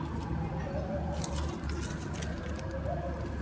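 Outdoor street ambience: a steady low rumble of distant traffic under a faint siren wail that slowly falls and rises, with a few light clicks near the middle.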